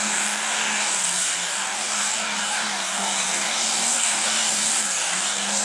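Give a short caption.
Turbocharged diesel engine of a 10,000 lb pro stock pulling tractor running flat out under load as it drags the weight sled down the track.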